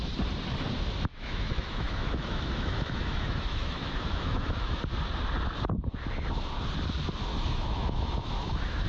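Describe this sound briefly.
Whitewater of a river rapid rushing and splashing around a kayak, loud and continuous, with the sound dipping out briefly a few times.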